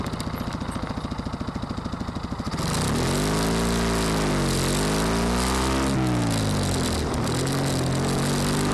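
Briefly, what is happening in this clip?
Joyner 650cc buggy's engine under way on the road, its pitch repeatedly climbing under acceleration and dropping sharply at each gear change, several times. Heavy wind and road noise run under the engine, the open buggy's wind hitting the microphone.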